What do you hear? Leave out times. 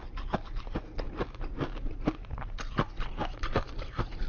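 Frozen matcha-powdered ice being bitten and chewed close to the microphone: a continuous run of rapid, crisp crunches.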